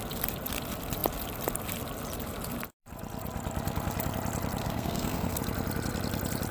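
Shallow water pouring and trickling over a muddy bank, a steady running-water sound. It cuts out for a moment about three seconds in, then comes back a little louder.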